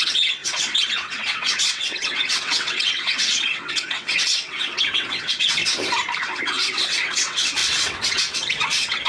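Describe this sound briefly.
Aviary birds, budgerigars and zebra finches, chattering with many short overlapping calls and chirps that never let up.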